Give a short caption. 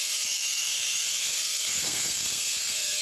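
Angle grinder running with its abrasive disc against metal, a steady high hiss and whine.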